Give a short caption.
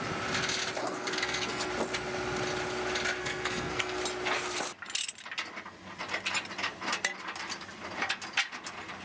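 A heavy equipment engine running steadily.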